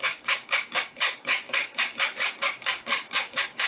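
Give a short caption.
Sanding block rubbed quickly back and forth over the edge of scrapbook paper glued onto a small pumpkin ornament, wearing off the overhanging paper.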